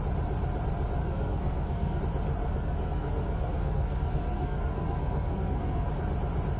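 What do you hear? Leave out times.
Bucket truck's engine running steadily as its hydraulic boom is raised.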